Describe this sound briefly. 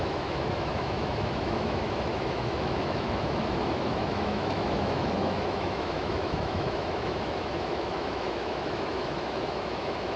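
Shallow river rushing over a rocky riffle: a steady, unbroken rush of running water.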